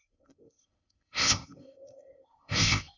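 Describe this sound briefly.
A few faint clicks.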